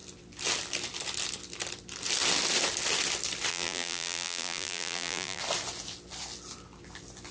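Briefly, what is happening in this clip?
Clear plastic packaging crinkling and rustling as it is handled and pulled apart, in irregular bursts with short pauses between.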